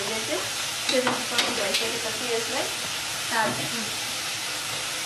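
A spoon stirring and clinking against a metal pot of rice boiling in water, with a couple of sharp knocks a little after the first second, over a steady hiss.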